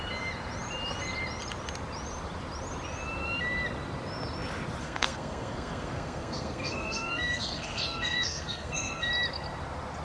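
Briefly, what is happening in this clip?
Adult bald eagle giving repeated high, chirping warning calls in series.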